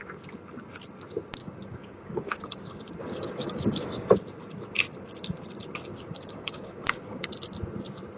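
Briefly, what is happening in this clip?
Red fox chewing and crunching food, heard as faint, irregular clicks and crunches.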